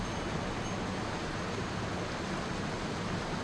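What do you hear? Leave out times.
Mountain stream rushing steadily over small cascades and boulders, running high with rain and snowmelt.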